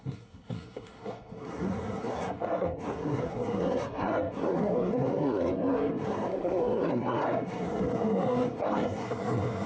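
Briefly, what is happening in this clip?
A Spokescraper's blade scraping English ash with the grain, in repeated short strokes that lift fine curled shavings.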